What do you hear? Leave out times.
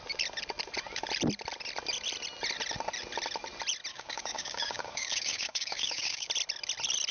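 Hands squishing a very wet, sticky pizza dough in a stainless steel bowl.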